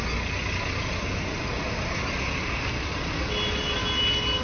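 Steady road traffic noise with a low rumble; a vehicle horn sounds from about three and a half seconds in, its pitch stepping up slightly near the end.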